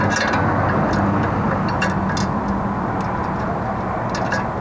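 Small metal parts clinking and ticking as a bolt and metal spacer are handled and fitted into a car's front suspension knuckle, with a few sharp clicks over a steady low hum.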